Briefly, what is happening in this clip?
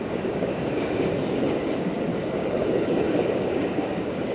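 Amtrak Amfleet passenger cars rolling past along the platform track: a continuous loud rumble of steel wheels on rail, with some clicking over the rail joints.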